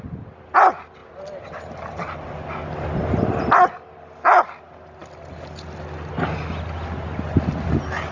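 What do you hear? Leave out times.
Rottweiler barking in short, sharp barks, mostly in pairs, about a dozen in all.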